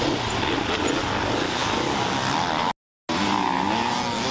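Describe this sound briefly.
A pack of enduro dirt bikes revving and accelerating past, many engines overlapping with pitches rising and falling as riders open and close the throttle.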